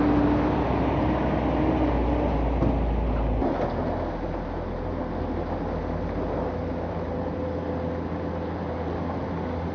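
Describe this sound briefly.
Diesel engines of a Hitachi 350 hydraulic excavator and a dump truck running steadily.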